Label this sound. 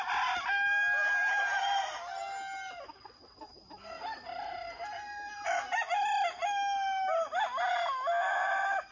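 rooster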